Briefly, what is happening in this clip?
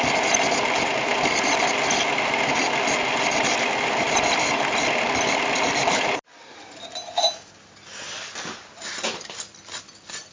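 Bandsaw blade cutting through a steel angle bracket, a steady high-pitched whine.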